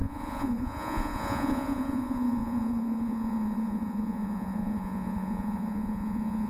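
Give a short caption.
Racing motorcycle engine running hard on a track, with wind rush on the onboard microphone. The engine pitch sinks slowly, climbs as the bike accelerates, and drops in steps at a few quick gear changes.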